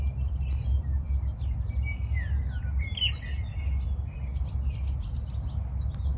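Wind buffeting the microphone with a steady, uneven low rumble, while small birds chirp and call over it, one louder sliding call about three seconds in.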